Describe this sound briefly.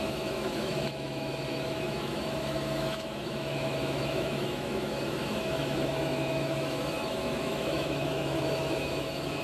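Shark Navigator upright vacuum running steadily as it is pushed over a dusty concrete floor: a constant suction rush with a steady motor whine and a low hum that comes and goes.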